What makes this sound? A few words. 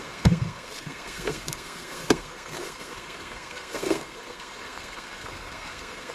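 metal bar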